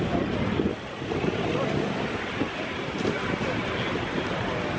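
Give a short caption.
Steady wind noise on the microphone over indistinct voices of people talking.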